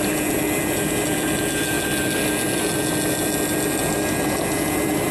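Small motor and gears of a battery-powered toy train running steadily as it pushes wooden toy subway cars around a plastic track: an even mechanical whir with faint ticks.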